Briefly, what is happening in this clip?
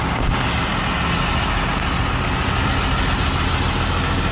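John Deere 6930 Premium tractor's six-cylinder diesel engine idling steadily.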